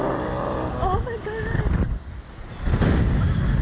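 Wind rushing over the microphone of a swinging slingshot ride capsule, with a rider's voice in the first second; the rushing eases about two seconds in and surges back near the end as the capsule swings again.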